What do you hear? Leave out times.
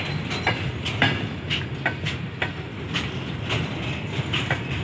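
Goods train of covered steel boxcar wagons rolling past at close range: a steady low rumble of wheels on rail, broken by many irregular sharp clicks and clanks.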